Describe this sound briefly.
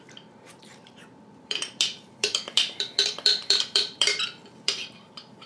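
Metal spoon clinking and scraping against the inside of a glass jelly jar in quick, irregular strokes as jelly is dug out and eaten.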